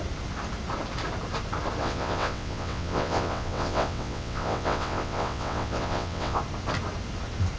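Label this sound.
scratching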